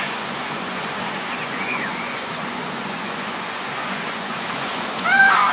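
Steady wind and water noise at the lake's edge, where a tench lies in a landing net. A brief louder swish comes just after the start, and a short call with a few bending pitches comes near the end.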